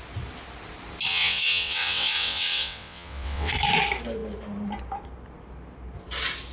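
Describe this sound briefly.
Pots, pans and cutlery clattering in several bursts of sharp knocks and scrapes as kitchen cookware is cleared away.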